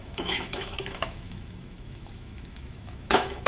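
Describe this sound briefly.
Metal spatula scraping and knocking against a stainless steel kadhai while scooping out cooked poha, in a few separate strokes.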